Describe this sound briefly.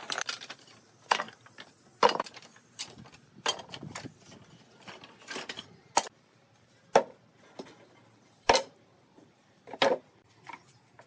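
Wooden offcuts and strips clacking together as they are pulled from a scrap pile and dropped into a wooden wheelbarrow.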